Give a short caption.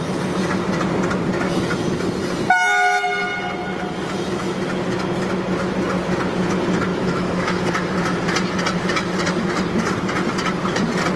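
Several ALCO WDG3A diesel locomotives pulling a heavy freight train past, their engines giving a steady drone over the clatter of wheels on the rails.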